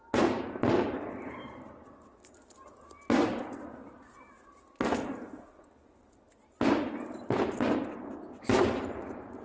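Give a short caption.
Aerial firework shells bursting in a display: about eighteen sharp booms at irregular intervals, some in quick clusters, each trailing off in a long echoing rumble.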